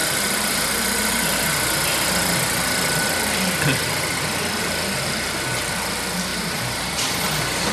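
2018 Volvo S90's 2.0-litre four-cylinder engine idling steadily. A short clunk comes near the end.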